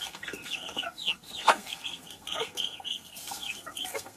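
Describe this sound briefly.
Chickens clucking steadily in the background, with scattered light clicks and patters of rice grains being handled and dropped into a pot of water.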